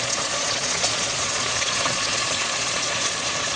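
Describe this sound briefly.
Cubed chicken and onion sizzling steadily in hot oil in a pan.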